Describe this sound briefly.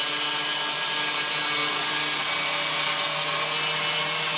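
Handheld angle grinder grinding steel inside a car's front spring pocket, trimming along the weld, running steadily under load.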